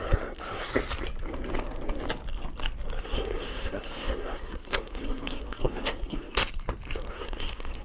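Close-up eating sounds: chewing stewed pork with irregular sharp wet clicks and smacks, mixed with the crinkle of disposable plastic gloves as the meat is torn apart by hand.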